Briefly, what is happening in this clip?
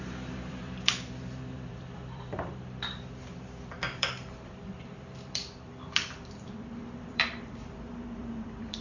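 Yixing clay teapot lids and small porcelain tea cups clinking as they are handled on a tea tray: about ten short, separate clinks over a low steady hum.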